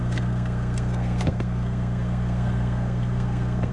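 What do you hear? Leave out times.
Generator running at a steady, constant hum to power the boat's LED flood lights. A few sharp knocks of gear on the boat come through over it.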